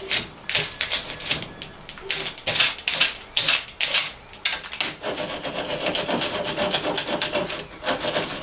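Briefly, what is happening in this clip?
Hand wire brush scrubbing a freshly MIG-welded steel part held in a vice.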